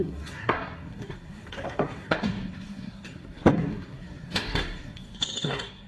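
Barbells and weight plates clanking: a series of sharp metallic clinks and thuds, the loudest about three and a half seconds in.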